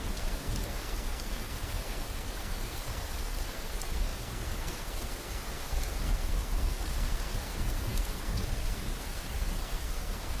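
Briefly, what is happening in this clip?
Steady rain falling, with a deep rumble underneath and scattered drop ticks.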